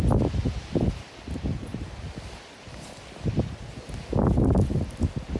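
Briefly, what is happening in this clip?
Wind buffeting the microphone.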